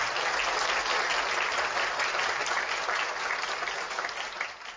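Audience applause, many people clapping, fading out over the last second.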